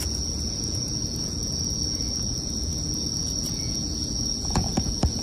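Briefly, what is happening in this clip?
Crickets chirring steadily on one high-pitched note.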